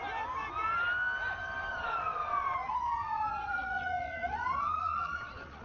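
Two police sirens wailing and overlapping, each sweeping slowly up and down in pitch over a couple of seconds.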